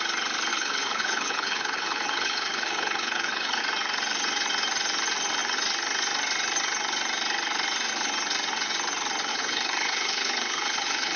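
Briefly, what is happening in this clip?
Truck-mounted borewell drilling rig drilling into the ground: a loud, steady mechanical din of the rig's engine and the drill working, without a break.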